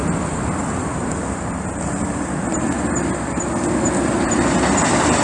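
Steady rumble of motor traffic on the road, growing louder about four and a half seconds in as a vehicle approaches. A short series of faint high peeps comes about half a second apart in the middle.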